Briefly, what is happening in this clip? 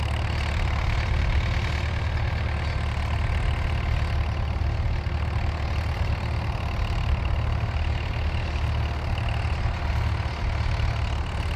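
Tractor diesel engines running steadily as they pull ploughs.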